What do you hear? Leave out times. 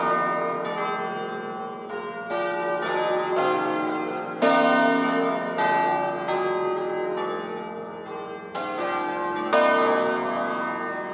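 A peal of eight bronze church bells in B-flat, cast by Mazzola of Valduggia in 1882, swinging full circle and ringing continuously.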